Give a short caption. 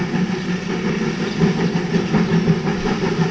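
A train running steadily, with a fast, fine, even clicking throughout.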